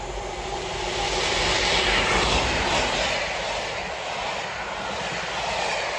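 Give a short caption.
Class 50 diesel locomotive, with its English Electric 16-cylinder engine, approaching and passing close by at the head of a passenger train.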